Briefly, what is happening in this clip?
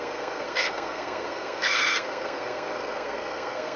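Super 8 film projector running: a steady mechanical hum.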